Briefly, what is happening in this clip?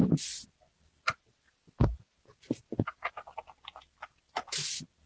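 Hands pressing and crumbling moldable play sand into a plastic foot-shaped mold: irregular soft crunches, taps and thumps.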